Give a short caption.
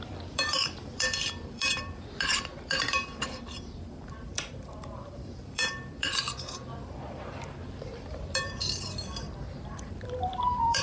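Spoon scraping and clinking against a glass bowl.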